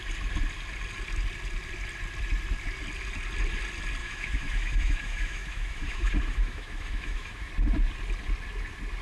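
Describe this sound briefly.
Shallow creek trickling over rocks as a steady hiss, with irregular low thuds from walking footsteps close to the microphone.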